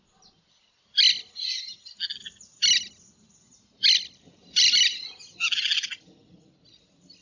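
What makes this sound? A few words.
parakeet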